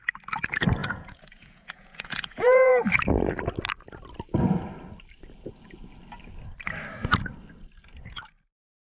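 Water gurgling and bubbling underwater, with scattered clicks and knocks. About three seconds in, a brief pitched tone rises and falls, the loudest sound here. The sound stops abruptly near the end.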